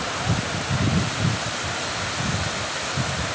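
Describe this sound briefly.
Mountain streams rushing steadily down a rocky, gravelly slope in many small cascades, with irregular low rumbles of wind on the microphone.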